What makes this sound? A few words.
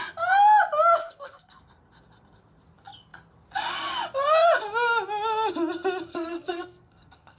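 queef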